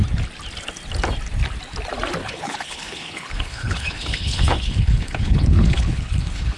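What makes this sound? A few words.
canoe paddle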